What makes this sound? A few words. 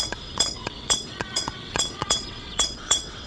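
hammer and chisel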